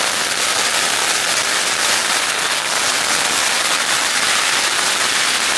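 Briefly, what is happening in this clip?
Heavy rain battering a Fire Maple tent's flysheet, heard from inside the tent as a dense, steady drumming patter with small swells in intensity.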